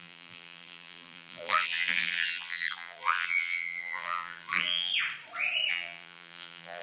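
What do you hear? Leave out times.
Kitchen tap running into a stainless-steel sink over crabs in a colander.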